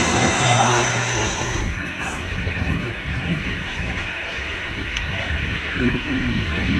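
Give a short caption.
Business jet engines at taxi power.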